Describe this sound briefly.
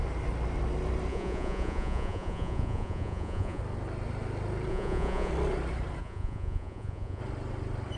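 Yamaha Mio i 125 scooter's single-cylinder engine running as it rides along, with steady road and wind noise.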